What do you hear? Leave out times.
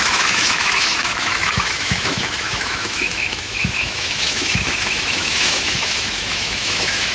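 Reed stalks and leaves rustling and scraping against a bicycle as it moves through a dense reed bed, with scattered light knocks and clicks from the bike and stems.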